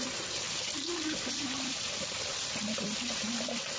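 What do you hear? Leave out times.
Kitchen tap running steadily into a stainless steel sink, splashing over leafy greens in a colander as hands rub and rinse them, with small clicks and clatters. A wordless voice comes and goes over the water.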